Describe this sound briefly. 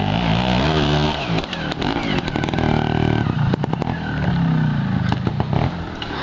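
Trials motorcycle engine revving up and down again and again. Its pitch rises and falls with repeated bursts of throttle.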